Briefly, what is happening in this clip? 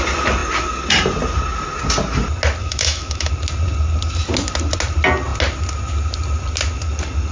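Wood fire crackling and popping in an open sheet-metal box stove.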